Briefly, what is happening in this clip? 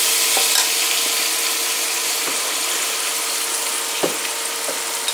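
Stir-frying winter bamboo shoots with cured pork: a steady sizzle in hot oil, broken by a few sharp knocks of the spatula against the pan.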